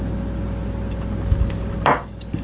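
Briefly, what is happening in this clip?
Small metal parts of a CyberHammer piano tuning hammer being handled and set down on a wooden board.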